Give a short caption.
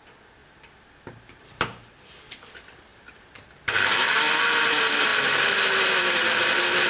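Electric drill boring a hole through the metal wall of a Swiss Volcano stove.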